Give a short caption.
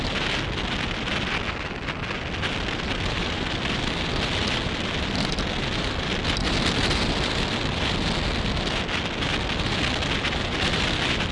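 Mountain bike tyres rolling over a loose gravel track: a steady crunch of stones full of small crackles, with a low rumble of wind on the microphone.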